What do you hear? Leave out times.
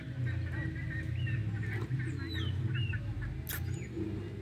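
Small birds singing: many short chirps and quick falling whistles from more than one bird.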